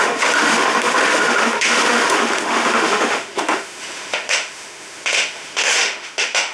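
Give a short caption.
Power cord being pulled out of the cord reel of a Lux Intelligence canister vacuum cleaner, with the motor off.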